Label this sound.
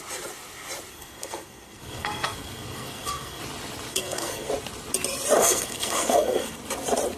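ladle stirring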